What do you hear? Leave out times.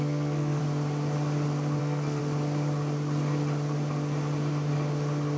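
Corrugator production line running: a loud, steady machine hum over a noisy mechanical haze.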